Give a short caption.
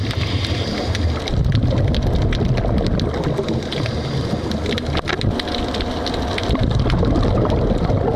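Scuba diver's regulator breathing heard underwater.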